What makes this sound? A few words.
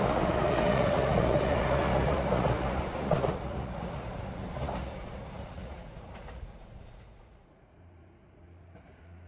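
electric train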